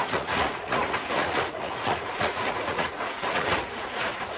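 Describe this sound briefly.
Hoover H-wash 300 Plus washing machine drum turning a wet load, the clothes sloshing and slapping in the water with an irregular run of soft knocks.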